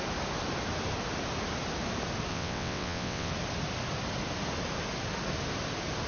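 Rushing water of Begbie Falls and its creek: a loud, steady, even rush with no breaks.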